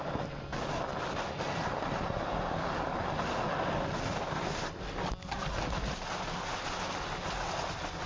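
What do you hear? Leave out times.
Steady rush of wind noise on an action camera's microphone as a fat bike rides downhill over snow, with an uneven low rumble from the bike underneath.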